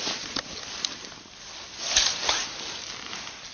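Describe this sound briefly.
Close handling of ice-fishing tackle: rustling of clothing and hands.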